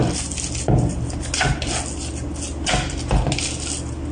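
Bare hands squeezing and slapping raw minced beef into a ball inside a bowl, giving five soft, irregularly spaced thumps.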